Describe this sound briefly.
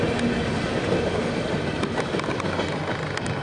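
Freight train of steel hopper cars rolling past: a steady rumble of wheels on rails, with a steady ringing tone underneath.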